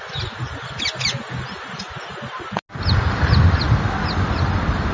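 Short, high chirps of small birds, a few around a second in and a run of them just after three seconds, over low gusty wind rumble on the microphone. The sound drops out completely for a moment just before three seconds.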